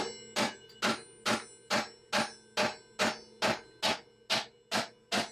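Hammer with a plastic-capped face striking a star-nut setting tool in a mountain bike's steerer tube. The blows come evenly, about two a second, and each leaves a short metallic ring as the tool drives the star nut down the steerer.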